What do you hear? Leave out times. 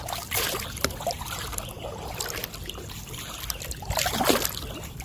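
River water trickling and sloshing around a kayak moving with the current, with the occasional splash of a paddle stroke.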